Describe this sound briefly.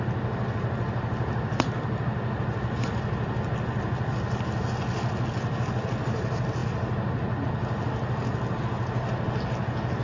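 A steady low hum with an even background noise throughout, broken by a few faint sharp clicks.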